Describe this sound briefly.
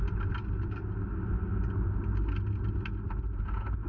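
Inside the cabin of a 1997 Hyundai Excel rally car: its SOHC four-cylinder engine running hard at stage pace over a dirt road, under a steady low road rumble.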